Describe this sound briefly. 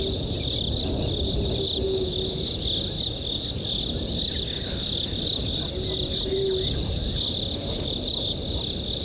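A steady chorus of crickets trilling at a high pitch, with a few short low tones here and there.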